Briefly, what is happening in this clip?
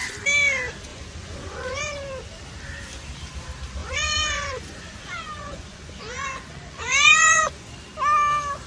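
Kittens meowing repeatedly.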